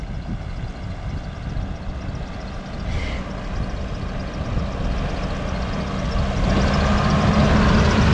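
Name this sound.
vehicle engine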